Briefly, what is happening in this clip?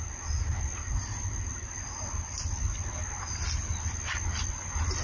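Steady high-pitched buzz of insects, cricket-like, over a low rumble.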